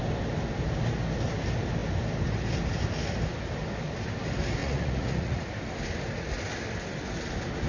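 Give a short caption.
Steady low rumble with a faint hum and hiss: outdoor dockside ambience beside a large docked cruise ship, with no single event standing out.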